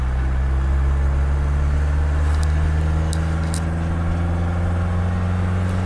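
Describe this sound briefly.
Van engine and road noise heard inside the cab while driving.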